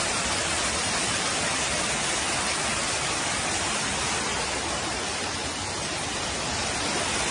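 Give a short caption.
Floodwater rushing into an underground train station, pouring through the entrance doors and across the platform floor in a steady, dense rush.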